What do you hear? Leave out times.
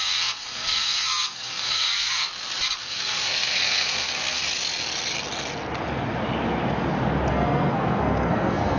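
Small corded grinder grinding down a bolt end on a steel seat bracket so its nut can be undone. It makes a steady high-pitched whine that dips again and again as it is pressed on and eased off the metal.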